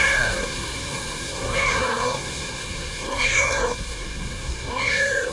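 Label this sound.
cat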